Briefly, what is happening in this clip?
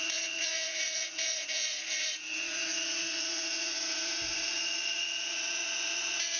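Small corded electric rotary tool running at high speed, grinding to smooth the cut edge of the filler opening in a Zippo hand warmer's metal case.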